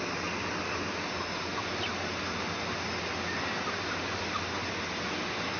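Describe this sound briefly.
Steady, loud mechanical roar of slaughterhouse machinery, with a low hum underneath.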